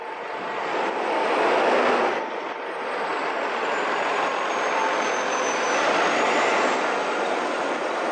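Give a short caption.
Street traffic noise: a steady rush of passing road vehicles, heavy ones such as a bus or truck among them.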